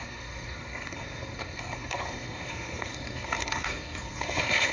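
A few sharp clicks over a low steady hum: one about two seconds in, a louder one near four seconds with fainter ticks just before it.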